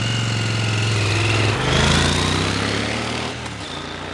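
Motorcycle engine pulling away: the note climbs, drops at a gear change about two seconds in, then fades as the bike rides off.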